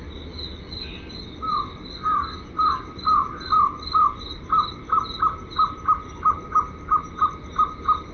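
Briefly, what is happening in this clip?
Jungle owlet calling: short runs of four or five repeated notes.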